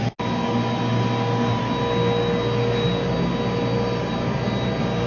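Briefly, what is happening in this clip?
Steady drone of factory-floor machinery and ventilation, a constant hum with several fixed tones.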